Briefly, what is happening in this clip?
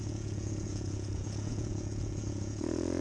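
Pit bike engine running under the rider, its note shifting with the throttle over a rough dirt track.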